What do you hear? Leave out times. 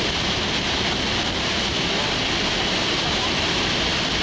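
Steady roar of Niagara Falls: a dense, even rush of falling and churning water.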